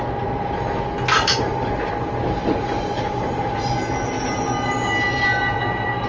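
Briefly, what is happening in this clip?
Cab noise of a moving Siemens diesel locomotive: steady running noise with a constant whine, and a few sharp knocks from the wheels on the track.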